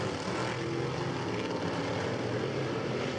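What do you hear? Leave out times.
Engines of a pack of winged sprint cars racing together, loud and continuous. Several engine notes overlap, rising and falling in pitch as the cars accelerate and lift through the corners.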